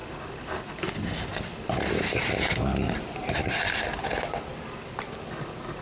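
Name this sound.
cord handling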